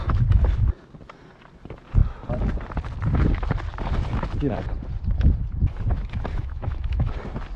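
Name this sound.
footsteps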